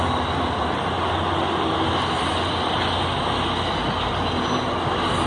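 Steady distant engine rumble with no sudden events, and a faint hum that comes and goes.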